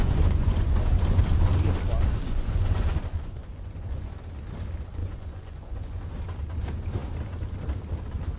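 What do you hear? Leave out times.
Open safari jeep driving along a dirt forest track: engine and tyre rumble with wind buffeting the microphone.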